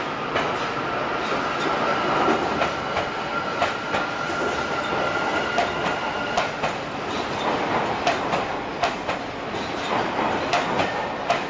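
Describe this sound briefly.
An Odakyu Romancecar electric train pulling out of an underground station.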